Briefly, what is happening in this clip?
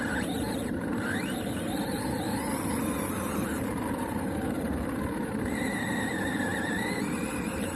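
HSP radio-controlled truck driving over grass, heard from a camera on its own chassis: a steady rattling rumble from the chassis and tyres, with the motor and gear whine rising and falling in pitch again and again as the throttle changes.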